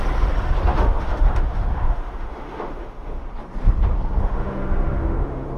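Wind buffeting the microphone, with dry grass rustling as hands work in it. About four seconds in, a steady engine hum with several even tones sets in.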